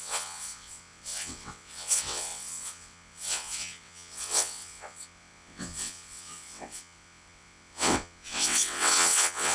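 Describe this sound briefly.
Dense clay butter slime with jelly slime mixed in, stretched apart, pressed and squeezed by hand. It gives a run of short, irregular sticky tearing and squishing sounds with quiet gaps between, and a few louder clusters spread through.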